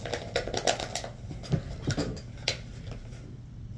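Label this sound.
packaging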